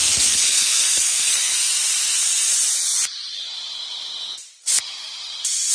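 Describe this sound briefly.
Bieffe Farinelli steam cleaner's gun blowing steam.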